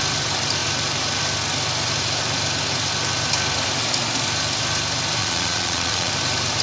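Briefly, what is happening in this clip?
2002 Ford Ranger engine idling steadily under the hood.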